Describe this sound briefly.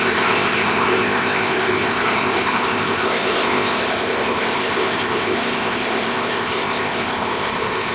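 Electric countertop blender running steadily, blending banana and apple into a shake.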